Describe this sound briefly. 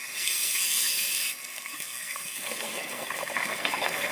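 A scuba regulator breathing underwater: short hissing inhalations alternating with longer bursts of bubbling, gurgling exhalations, about three breaths over the stretch.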